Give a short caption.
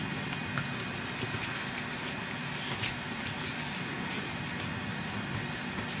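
Paintbrush strokes swishing back and forth across cardstock, laying on wet acrylic paint: faint, irregular brushing, many strokes.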